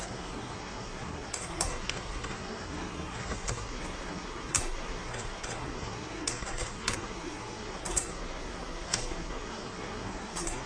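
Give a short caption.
Computer keyboard keystrokes.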